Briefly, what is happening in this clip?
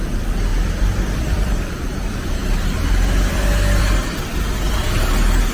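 Street traffic: a small box truck's engine running close by, over a steady low rumble of other vehicles.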